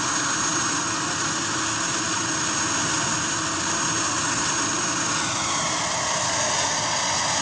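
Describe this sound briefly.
JetCat P-180 model jet turbine running steadily on the ground.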